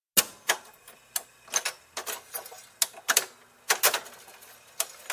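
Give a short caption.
Jukebox mechanism working.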